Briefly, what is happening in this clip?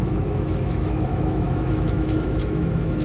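Steady low hum of a car's idling engine heard inside the cabin, with a few faint clicks over it.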